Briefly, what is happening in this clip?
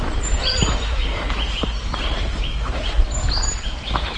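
Birdsong: several small birds chirping and whistling in short, quick phrases, over a steady low rumble, with soft footsteps.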